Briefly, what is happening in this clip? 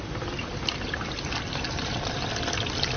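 Stale, years-old gasoline pouring out of a small steel tractor fuel tank's filler hole into a bucket.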